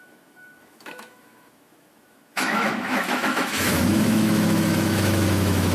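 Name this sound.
truck engine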